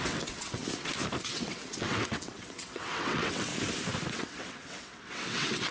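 Footsteps crunching in snow, with clothing rustling, in an uneven run of short crackles.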